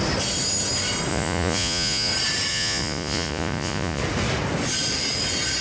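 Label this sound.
train wheels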